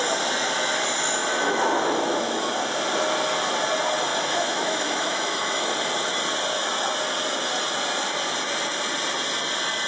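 Steady, even hiss with no distinct events, a little stronger about one and a half seconds in.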